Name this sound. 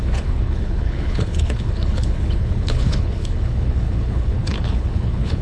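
wiring connector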